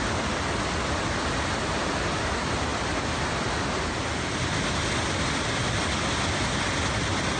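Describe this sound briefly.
White water rushing over rocks in a mountain river, a steady rush of noise.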